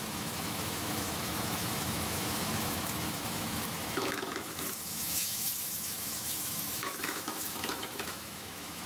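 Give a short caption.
Diced guanciale sizzling steadily in its rendered fat in a hot pan.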